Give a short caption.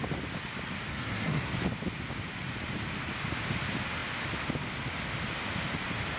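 Steady rush of falling water from the Serio torrent and falls, with uneven wind buffeting on the microphone in the low end.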